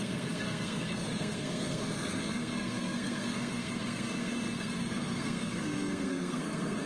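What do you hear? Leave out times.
A full starting gate of motocross bikes running and revving together in a dense, steady engine noise.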